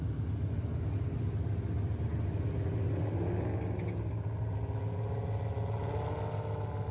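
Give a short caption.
Supercharged Coyote V8 drag car running at the strip.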